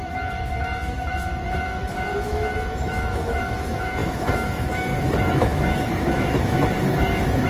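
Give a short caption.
A Hiroden 3950-series Green Liner articulated tram runs past.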